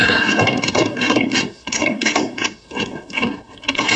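Faucet mounting nut being turned up the threaded shank under a sink: a run of irregular clicks and scraping, about two or three a second.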